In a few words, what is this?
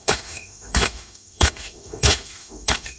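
hoe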